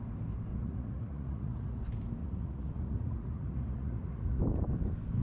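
Steady low rumble of a motor running, growing louder for a moment near the end.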